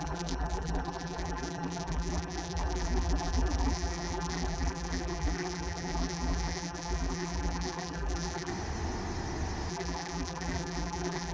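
Steady low rumble and hiss of railway platform ambience, with a Kintetsu local train standing at the platform. A brighter hiss swells near the end.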